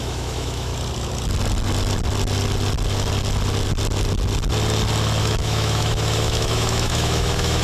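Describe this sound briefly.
Airboat engine and propeller running up in stages, the pitch stepping higher each time, with a heavy blast of wind on the microphone.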